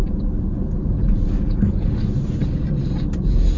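A car engine idling, a low steady rumble heard from inside the cabin, with a few faint small clicks over it.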